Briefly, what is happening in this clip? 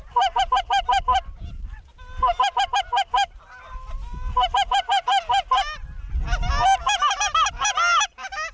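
Canada geese honking.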